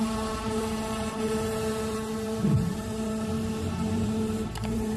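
CNC router spindle running with a steady whine as its bit carves a relief pattern into an MDF board, with one quick dip and recovery in pitch near the middle.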